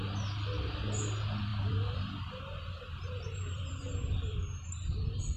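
Outdoor garden ambience: a few faint bird chirps over a steady low rumble.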